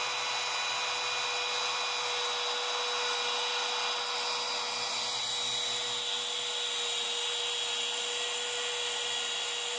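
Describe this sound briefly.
Compact router running steadily with a constant whine as it cuts grooves into an MDF sheet along a guide rail.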